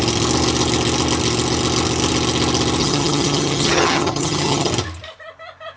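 Yamaha R1 inline-four engine running loud through bare headers, with the mufflers and mid pipe removed. It gives a brief rev about four seconds in and is then shut off abruptly about a second later.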